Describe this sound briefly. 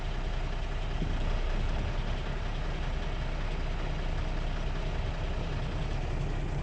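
Heavy vehicle's engine idling with a steady low rumble.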